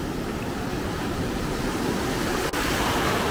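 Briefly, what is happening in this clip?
Atlantic Ocean surf washing onto a beach in a steady roar of breaking waves.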